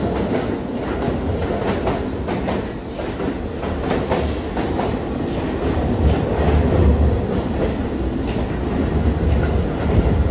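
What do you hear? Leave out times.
R160 subway train with Alstom propulsion pulling out and running past along the track. A steady motor hum comes first.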